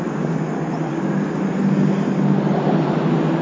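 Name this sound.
engine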